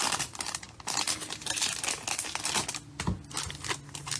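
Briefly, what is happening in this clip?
Foil wrappers of 2020 Bowman Chrome trading-card packs crinkling and tearing as they are ripped open and handled, in a run of irregular crackles.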